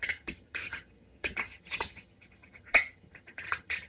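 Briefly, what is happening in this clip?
Thin plastic lid being peeled off a single-serve plastic fruit cup.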